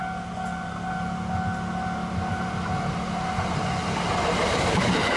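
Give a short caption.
Kintetsu Nara Line electric train running through a level crossing.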